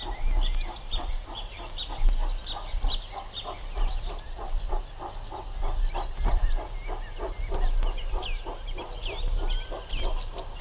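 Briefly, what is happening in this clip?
A distant steam locomotive hauling a freight train up a gradient, working hard, its exhaust beats coming as a steady, even run of chuffs. Birds chirp and sing close by over it.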